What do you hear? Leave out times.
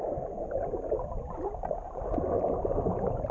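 Water moving against a GoPro's waterproof housing underwater, heard muffled.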